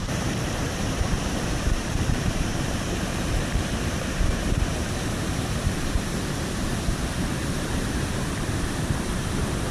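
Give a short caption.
Rushing water of a rocky stream and waterfall: a steady, loud rush of white noise.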